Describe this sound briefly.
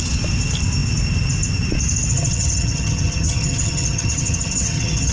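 Insects shrilling steadily in several thin high tones.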